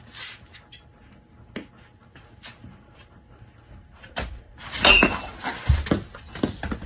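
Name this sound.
baseball bat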